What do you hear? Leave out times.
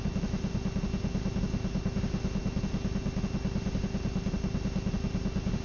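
Blank videotape playing after the recording ends: a steady low buzz with a rapid, even pulsing and faint steady hum tones over it.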